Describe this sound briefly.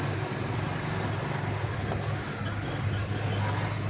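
City road traffic noise: the engines of passing cars and motorcycles with a steady low hum.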